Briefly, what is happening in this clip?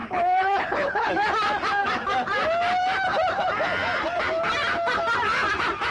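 Several men laughing heartily together, their voices overlapping in quick, repeated 'ha-ha' pulses.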